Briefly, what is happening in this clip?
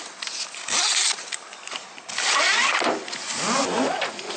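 Gear being handled at a parked car: rustling, sharp clicks and knocks.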